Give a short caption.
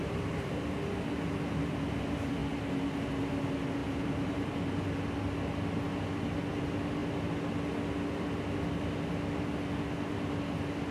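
Steady cabin drone of a Gillig low-floor city bus under way: engine and road noise with a steady hum.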